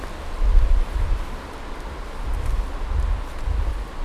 Stepney Rd, Newcastle upon Tyne, UK - under railway bridge Stepney Rd
Walking Festival of Sound
13 October 2019
walk under railway bridge in ouseburn, distant sound of metro and raindrops.